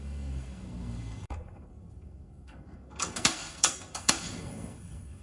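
A gas stove burner being lit under a saucepan of water: a low rumble for the first second and a half, then a cluster of sharp ignition clicks a little past the middle and one more near the end, with the lit flame giving a low steady hum.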